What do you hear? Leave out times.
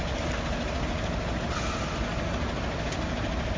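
Coach bus engine idling close by: a steady low rumble with a constant hum, unchanging throughout.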